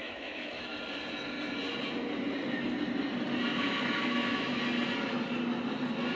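Lionel Visionline O-gauge model steam locomotive running on the layout track with a steady running noise, growing louder over the first few seconds as it comes closer.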